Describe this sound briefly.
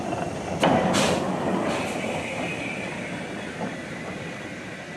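Industrial saddle-tank steam locomotives hissing steam.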